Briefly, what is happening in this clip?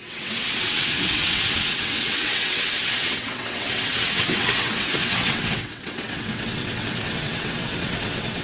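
Bachmann N-scale electric model train running on its track: a steady whirring hiss of motor and wheels with a low rumble underneath.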